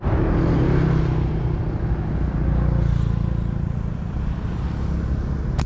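Steady low rumble of a motor vehicle engine, with a sharp click near the end.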